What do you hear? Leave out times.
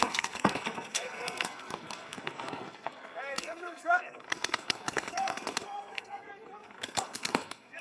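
Paintball markers firing in rapid volleys, several long runs of fast shots one after another, with players' voices and shouts between the bursts.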